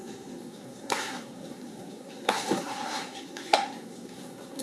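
A metal spoon clinks against a glass mixing bowl as spoonfuls of cream are added to the eggs. There are a few sharp clinks spread a second or so apart.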